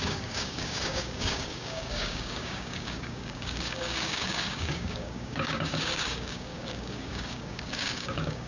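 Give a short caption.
Plastic cling wrap crinkling and rustling in faint, scattered bursts as it is drawn over a tray of bread dough and smoothed down.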